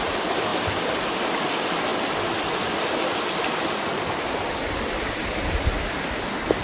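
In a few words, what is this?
stream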